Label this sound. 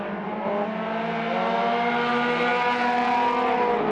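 race car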